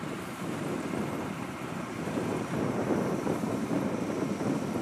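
Kubota DC93 combine harvester running steadily as it cuts rice that has been flattened into standing water.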